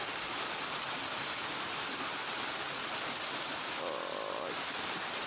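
Shallow rocky stream running steadily over stones, with a short pitched call about three and a half seconds in.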